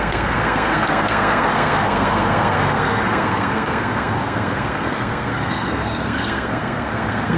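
Outdoor terrace background noise that swells for a few seconds and fades, like traffic passing, with a few faint clicks, short bird chirps near the end, and a brief falling 'mmm' from a man chewing just before the end.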